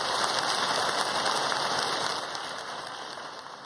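Audience applauding, rising sharply at the start and dying away toward the end.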